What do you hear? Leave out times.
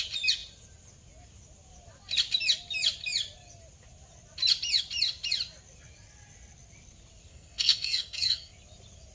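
Indian ringneck parrots giving courtship chatter.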